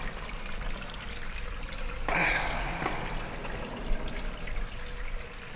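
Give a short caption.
Shallow water trickling and splashing over the concrete lip of a drainage culvert, a steady running-water noise.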